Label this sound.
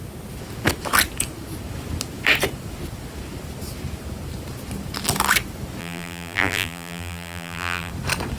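plastic container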